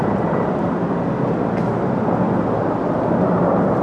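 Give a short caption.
City street traffic.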